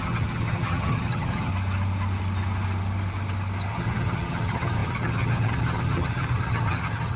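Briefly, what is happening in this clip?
Komatsu crawler bulldozer's diesel engine working hard as it pushes soil and rocks.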